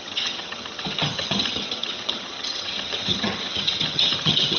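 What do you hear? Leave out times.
Wheaten terrier puppy's claws clicking and pattering on a tile floor as it scampers about, in irregular scattered ticks with a few sharper clicks.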